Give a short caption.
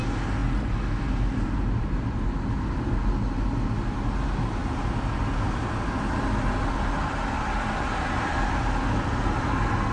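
Steady road noise of a car driving in city traffic, heard from inside the car: a low rumble of engine and tyres on the road that swells a few times.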